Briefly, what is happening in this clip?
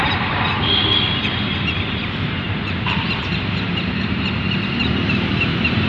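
Steady outdoor background noise.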